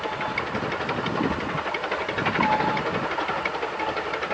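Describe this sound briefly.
Vale of Rheidol narrow-gauge 2-6-2 tank steam locomotive No. 9 working a passenger train, its exhaust beating in a steady chuff, with rumble from the wheels on the rails.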